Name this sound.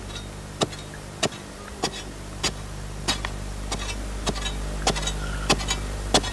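digging bar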